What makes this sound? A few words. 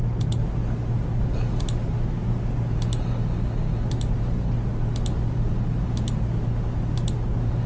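computer mouse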